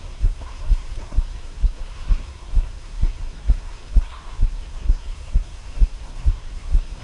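A horse's footfalls on arena sand under a rider: dull low thumps in a steady rhythm, about two a second.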